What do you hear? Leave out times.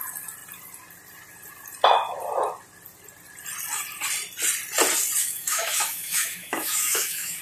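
A wooden spatula scrapes and knocks irregularly against a non-stick kadai as marinated chicken pieces are stirred into hot masala. The oil sizzles underneath.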